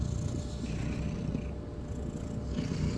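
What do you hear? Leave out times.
A domestic cat purring steadily at close range while being stroked under the chin and on the head.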